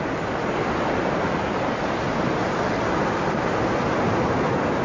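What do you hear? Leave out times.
Small waves breaking and washing up over a flat sandy beach: a steady rush of surf that swells and eases slowly.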